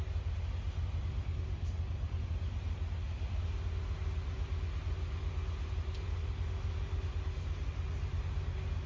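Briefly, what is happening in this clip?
Steady low rumble of a moving car, with a faint steady hum above it.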